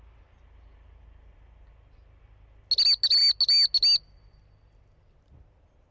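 Dog-training whistle blown in four short, loud blasts of the same high pitch in quick succession, about three seconds in.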